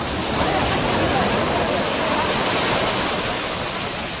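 Shallow surf washing up the sand and around the haulers' legs, a steady rush of water that swells through the middle and eases off near the end.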